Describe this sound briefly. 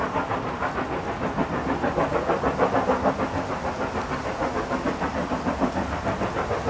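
Steam tank locomotive hauling a passenger train, its exhaust chuffing in a steady beat.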